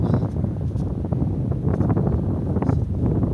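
Wind buffeting the microphone, a loud low rumble that gusts, with scattered short scuffs above it.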